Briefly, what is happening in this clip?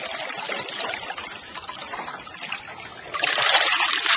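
Shallow river water trickling and running.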